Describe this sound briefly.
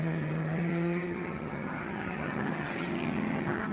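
A pack of Mini Stock race cars' four-cylinder engines running at racing speed, several at once, their pitch rising and falling again and again as the cars lift for the turns, accelerate down the straights and pass by.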